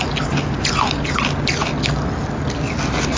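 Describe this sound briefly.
Crunchy buckwheat ice chunks being bitten and chewed.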